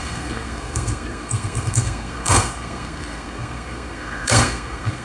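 Laptop keyboard keys tapped lightly a few times, then struck hard twice, about two seconds apart, each a sharp loud click.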